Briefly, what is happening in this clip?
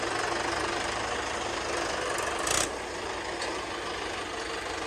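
Heavy machinery's diesel engine running steadily.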